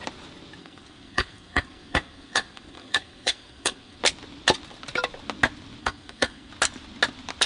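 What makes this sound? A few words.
batoning knife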